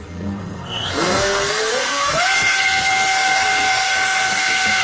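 Electric RC airplane motor spinning up a two-layer carbon fiber propeller on a static thrust test. About a second in, a loud rush of air starts along with a whine that climbs in steps, then both hold steady at full throttle.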